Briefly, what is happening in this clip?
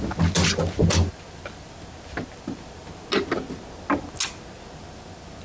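Scattered clicks and knocks from an old wooden-cased radio set being handled.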